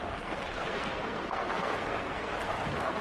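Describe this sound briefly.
Sea kayak being paddled through calm sea: paddle blades dipping and splashing with each stroke over a steady wash of water along the hull.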